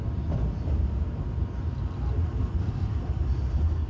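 E233-8000 series electric train pulling slowly into a station platform, a steady low rumble of wheels on rail as it slows for its stop.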